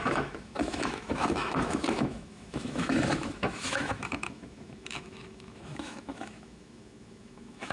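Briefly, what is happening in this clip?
Plastic drywall taping tool being handled in and out of its cardboard box.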